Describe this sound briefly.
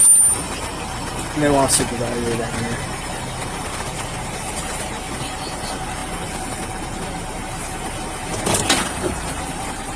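Steady noise of vehicles idling at a roadside traffic stop.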